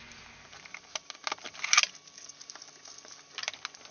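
Handling noise: scattered light clicks and small metallic rattles, the sharpest about two seconds in, with a busier cluster near the end.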